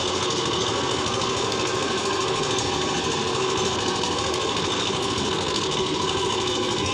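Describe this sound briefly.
An engine running steadily: a constant, even drone.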